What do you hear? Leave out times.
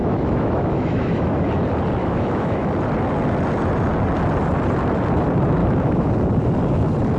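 An A-10 Thunderbolt II's twin TF34 turbofan engines at takeoff power as it rolls down the runway.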